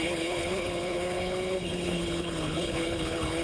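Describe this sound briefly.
Racing kart's two-stroke engine at full racing speed, heard from onboard: its pitch falls as the driver lifts for corners and rises as he accelerates out.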